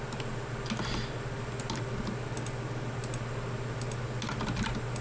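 Scattered clicks of a computer keyboard and mouse: irregular single taps and a few short runs, busiest near the end, over a steady low hum.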